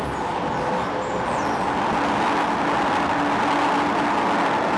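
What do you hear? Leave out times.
Singapore MRT electric train heard from inside the carriage as it pulls away.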